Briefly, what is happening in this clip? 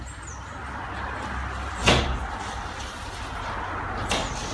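A Stanley knife cutting the paper backing of a sheet of plasterboard along a scored line, heard as a series of short irregular scraping strokes and knocks as the board is handled and folded along the cut.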